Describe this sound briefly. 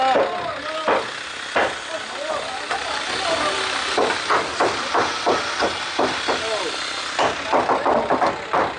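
Several people talking and calling over one another, with frequent knocks and clatters of corrugated roofing sheets and timber beams being pulled off a roof and handled.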